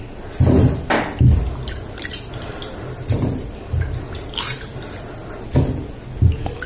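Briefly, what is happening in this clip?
Soaked soya chunks squeezed out by hand one at a time, the water dripping and trickling back into a steel bowl of water in faint, irregular drips and squishes.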